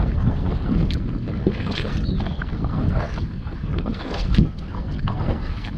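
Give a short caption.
Kayak being paddled.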